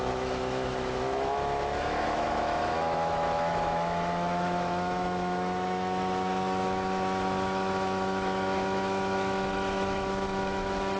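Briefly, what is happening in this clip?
Mikatsu 9.9 two-stroke outboard motor driving the boat.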